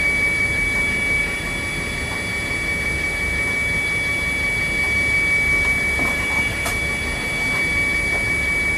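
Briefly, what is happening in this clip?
Volumetric 3D printer's lab apparatus running: a steady high whine over an even machine hiss.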